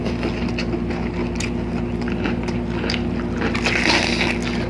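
Close-up eating of crispy fried chicken: crisp skin crackling and crunching between the teeth as it is bitten and chewed, with scattered sharp crunches and a louder spell of crunching about four seconds in.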